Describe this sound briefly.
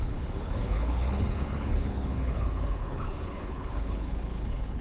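Road and traffic noise from a car driving through city streets: a steady low rumble, with engine pitches rising and falling a few times as vehicles accelerate and slow.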